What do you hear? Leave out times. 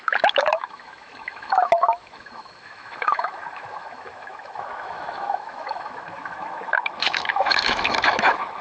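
Underwater pool sound.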